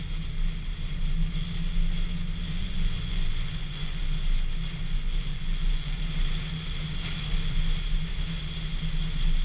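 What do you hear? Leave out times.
Dacia Sandero driving on the road, heard from a GoPro mounted outside on the roof: a steady low rumble of wind on the microphone, with tyre and engine noise underneath.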